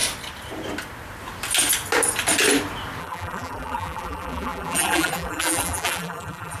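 Metal clinking and clattering of hose fittings being handled and attached at the valves of stainless brewing kettles, in two bursts of quick clicks, about one and a half seconds in and again about five seconds in.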